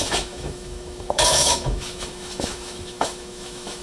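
Metal sockets and hand tools clinking and scraping as they are handled and set down on a workbench: a few light clicks, with one longer scrape about one and a half seconds in.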